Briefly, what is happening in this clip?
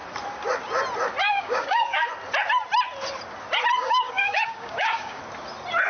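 German Shepherd puppies whining and yelping.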